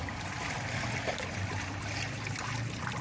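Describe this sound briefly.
Swimming pool water trickling and lapping steadily at the edge, with small scattered splashes.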